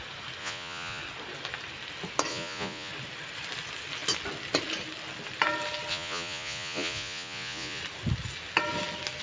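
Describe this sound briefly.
Boiled beef, onions and green chillies sizzling in hot oil in a wok, stirred with a steel spoon that scrapes and clicks against the pan.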